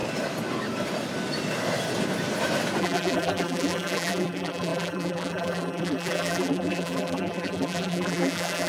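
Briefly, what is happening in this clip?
Bell ringing steadily.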